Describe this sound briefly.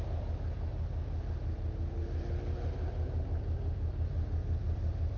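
Deep, steady marine engine drone with a fast, even throb, over wind and water noise.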